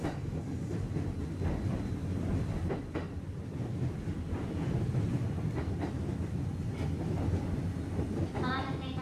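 Kintetsu electric commuter train running along the track, heard from inside the front car: a steady rumble of wheels on rail with occasional clicks over rail joints.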